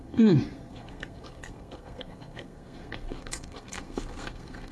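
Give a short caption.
Close-up mouth sounds of chewing food, with small wet clicks and smacks.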